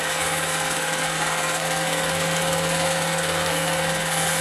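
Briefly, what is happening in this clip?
Old 8mm film projector running: a steady motor and fan hum with a constant pitched whine.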